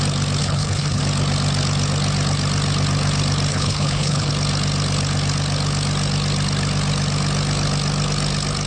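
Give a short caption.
Curtiss P-40 Warhawk's V-12 piston engine idling with its propeller turning.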